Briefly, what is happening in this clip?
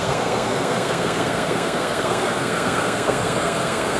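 Wind blowing across the microphone: a steady rushing hiss.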